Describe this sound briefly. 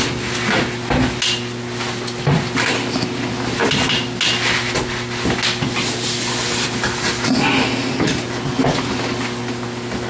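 Scattered light knocks and clicks from a wheeled walker's frame and shoes on a wood floor as a man in knee braces takes slow assisted steps, over a steady low hum.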